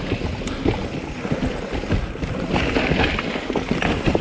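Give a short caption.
Wind buffeting the microphone in uneven gusts.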